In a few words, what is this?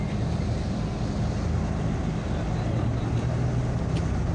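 boat engine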